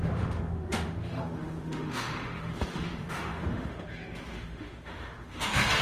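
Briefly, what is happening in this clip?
ThyssenKrupp Signa4 hydraulic elevator car descending with a steady low hum.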